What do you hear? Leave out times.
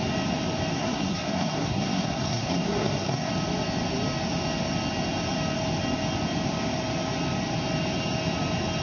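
Airbus A320's auxiliary power unit running on the ramp: a steady turbine roar with several high, even whining tones over it.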